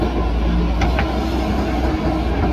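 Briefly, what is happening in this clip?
JCB backhoe loader's diesel engine running steadily under hydraulic load as it digs and loads dirt.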